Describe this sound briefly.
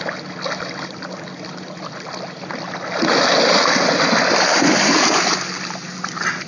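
Springer spaniel wading and splashing through shallow lake water.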